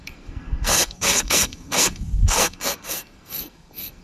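A spark plug being scrubbed clean by hand, about nine quick scraping strokes in a loose rhythm.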